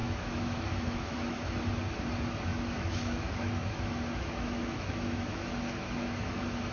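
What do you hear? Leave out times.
Steady low hum of road traffic and a running vehicle engine.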